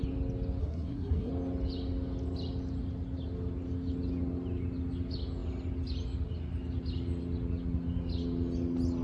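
Small birds chirping, short high calls repeating every half second or so, over a steady low rumble and hum.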